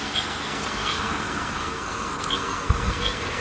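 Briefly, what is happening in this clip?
Outdoor ambience of scrubland at dusk.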